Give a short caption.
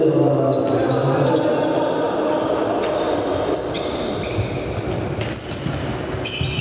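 Futsal play in a reverberant sports hall: a ball being kicked and bouncing on the court, sports shoes squeaking on the hall floor, and players' voices calling out.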